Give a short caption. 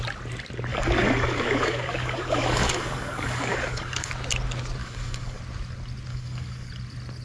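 Stream water running and gurgling, with handling noise and wind on the microphone of a head-worn camera.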